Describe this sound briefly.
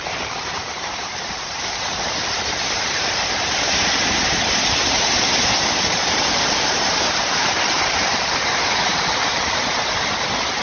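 Ocean surf.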